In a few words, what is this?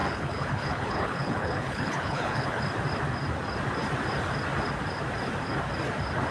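cricket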